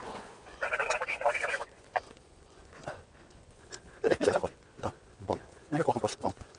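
A long-handled brush scrubbing on the van's roof for about a second, then muffled talking in the background.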